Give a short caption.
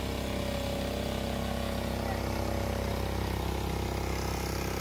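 Long-tail boat engine running steadily at low speed.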